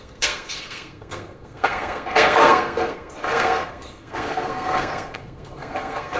Nabeyamamachi, Nakama, Fukuoka, Japan - Wooden House Construction
A group of builders completing the frame of a modern wooden house.
福岡県, 日本, 1 April